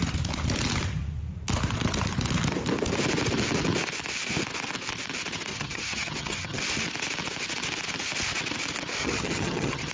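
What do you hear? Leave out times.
A fireworks barrage of rapid-fire bangs and dense crackling from multi-shot ground batteries and aerial bursts.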